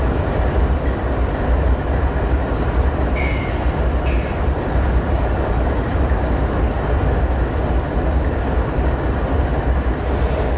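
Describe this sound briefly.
Diesel-electric freight locomotives running as they move slowly along the track, a steady low engine rumble.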